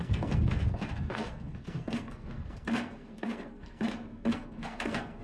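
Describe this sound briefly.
Boots descending steep steel fire-tower stairs.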